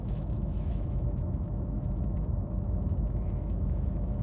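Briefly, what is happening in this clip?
Steady low rumble of a moving car heard from inside the cabin, with a faint steady hum above it.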